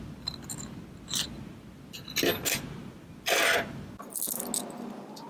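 Small 3D-printed plastic valve parts being handled and fitted together by hand: faint scattered clicks and short scrapes, with a longer scrape about three seconds in.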